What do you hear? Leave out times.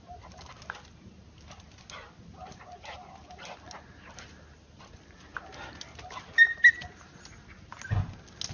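Dog whimpering and yelping in short, high, wavering cries, a few times.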